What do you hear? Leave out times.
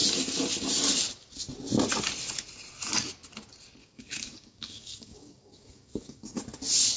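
Sheets of printer paper being handled and folded by hand: rustling, crinkling and creasing in uneven spells, with short quiet gaps and a few sharp clicks.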